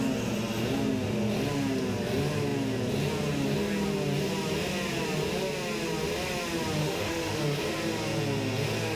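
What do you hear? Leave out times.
Several go-kart engines running together at close range, their pitches wavering and overlapping as they idle and rev.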